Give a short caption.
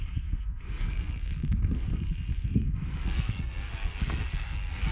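Wind buffeting the microphone in uneven gusts, a low rumble, with faint water lapping.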